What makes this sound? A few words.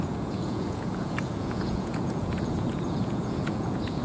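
cat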